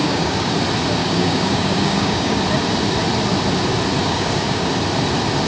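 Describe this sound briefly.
Steady rushing of floodwater pouring in cascades down the terraced walls of a flooded open-pit mine, a continuous even wash of noise.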